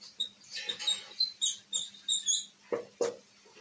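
Marker squeaking against a whiteboard as words are written: a run of short, faint, high squeaks, one per pen stroke, with a couple of sharper taps about three seconds in.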